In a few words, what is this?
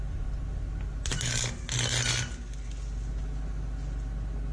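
welder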